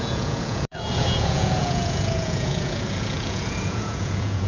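Car engine and road noise heard from inside the cabin: a steady low hum that drops out for a moment about half a second in, with a faint falling tone soon after.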